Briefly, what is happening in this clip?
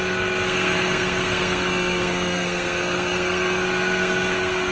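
Suzuki 40 hp outboard motor running steadily at cruising speed, pushing a jon boat along.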